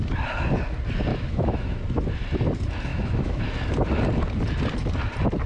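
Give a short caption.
Wind rushing over the microphone of a camera on a mountain bike ridden fast along a dirt trail, with frequent small knocks and rattles from the bike over rough ground.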